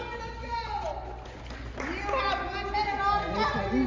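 Several women's voices talking and calling out over one another, echoing in a school gymnasium, busiest in the second half.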